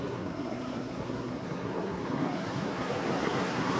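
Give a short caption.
Ocean surf.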